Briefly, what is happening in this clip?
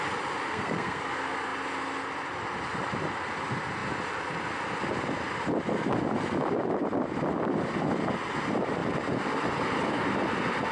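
Doosan DX235LC-5 tracked excavator's diesel engine running steadily under work, with a steady whine.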